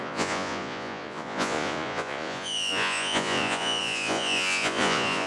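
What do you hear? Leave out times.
Fireworks and firecrackers going off all around: an irregular, dense crackle of sharp bangs and pops.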